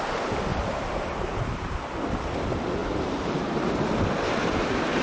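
Surf washing and breaking over shoreline rocks, with wind buffeting the microphone in gusts.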